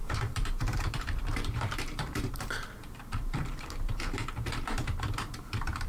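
Typing on a computer keyboard: a quick, uneven run of keystrokes with a short pause about three seconds in.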